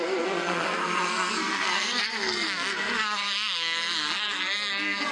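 Several two-stroke dirt bike engines racing together, their pitch repeatedly rising and falling as the riders open and close the throttle, most plainly in the second half.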